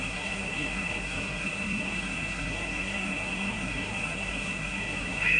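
Birman cat giving one loud meow near the end, pleading for a feather duster it isn't allowed, the call starting high and falling in pitch. A steady low hum lies underneath.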